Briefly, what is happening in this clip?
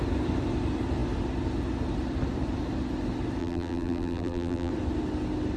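Train running with a steady low rumble.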